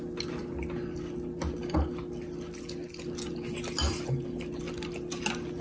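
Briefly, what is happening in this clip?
Metal spoon clinking and scraping against a bowl as a small child scoops up curry rice.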